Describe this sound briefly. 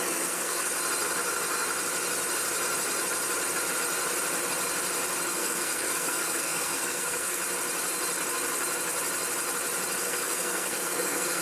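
Milling machine spindle running a cutter around the welded aluminium exhaust spigot of a Harley-Davidson panhead cylinder head, a steady machining noise from a 50-thou pass that turns the spigot down toward its standard 2.050-inch size.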